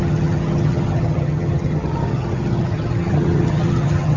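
Engine of an open utility cart running while it drives, dropping in pitch for about a second partway through and then picking back up.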